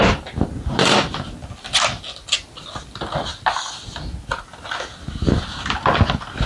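Cardboard packaging being cut and pulled open with a box cutter: a few sharp scrapes and crinkles, the loudest about half a second in, with rustling of the box between.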